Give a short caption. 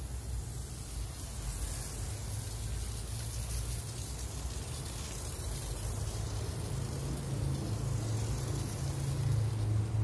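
IK Pro 2 hand-pump pressure sprayer spraying car-shampoo foam onto the car in a steady hiss.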